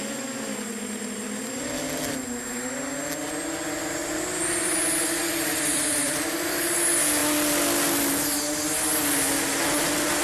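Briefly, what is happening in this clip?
Emax 2204 brushless motors spinning 6045 props on an FPV250 quadcopter in flight, recorded on the craft itself.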